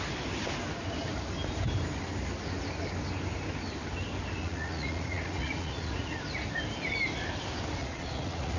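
Several small birds singing, with many short high chirps and trills, thickest in the middle and latter part, over a steady low rumble. A single short knock about one and a half seconds in.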